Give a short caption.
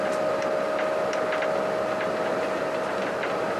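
Inside an SNCF B 81500 (AGC) multiple-unit train running along the line: a steady whine over a rumbling hum, with irregular small clicks and rattles.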